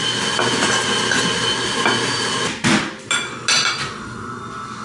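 Fork clinking lightly on a plate over a steady frying sizzle, then two louder sharp noises about two and a half and three and a half seconds in.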